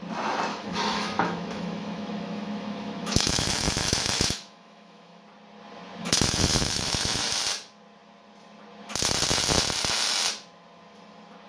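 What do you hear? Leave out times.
Eastwood MIG 175 welder laying a series of short tack welds on expanded-metal steel grate.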